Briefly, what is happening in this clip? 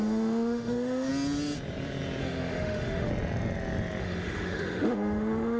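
Yamaha YZ85 two-stroke motocross engine ridden hard, accelerating through the gears in four bouts: each time the pitch climbs, drops at an upshift and climbs again, with steadier running in between.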